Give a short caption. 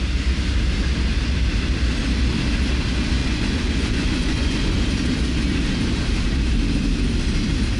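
Freight train of autorack and double-stack container cars rolling past at steady speed: a continuous low rumble of steel wheels on the rails.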